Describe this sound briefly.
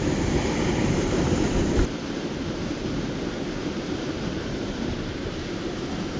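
Steady rushing of a small mountain stream's flowing water.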